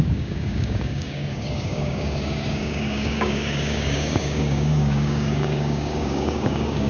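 A heavy engine running steadily with an even low drone, with a few faint clicks and knocks over it.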